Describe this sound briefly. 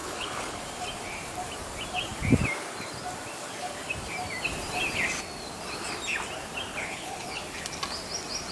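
Assorted small birds chirping, with a few rapid high trills, over a steady outdoor background.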